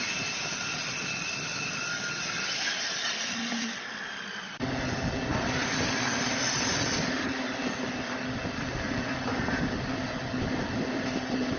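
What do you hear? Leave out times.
Table saw cutting through a glued-up block of laminated hardwood in two long passes, the motor running quieter between them.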